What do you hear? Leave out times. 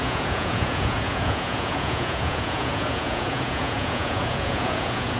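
Steady rush of falling water from an artificial rainforest waterfall and mist effect: an even hiss with no break.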